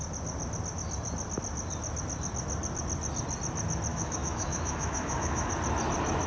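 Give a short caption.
Crickets chirping at night: a steady, high, finely pulsing trill throughout.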